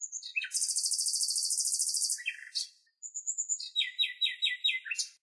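Common nightingale singing: a fast, high, rattling trill lasting about two seconds, then after a short pause a phrase of quickly repeated falling notes.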